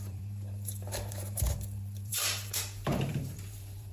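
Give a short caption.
Hands working a leather loafer and masking tape on a workbench: scattered light knocks and rustles.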